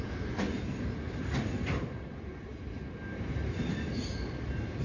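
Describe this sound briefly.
Container freight train rolling past close by: a steady rumble of steel wheels on the rails, with irregular clacks and knocks as the wagons pass over the rail joints and a thin steady high-pitched squeal from the wheels.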